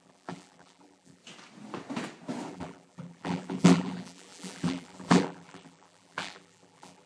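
Refrigerator door being opened and things inside it handled: a run of knocks and clatters, the loudest about three and a half and five seconds in.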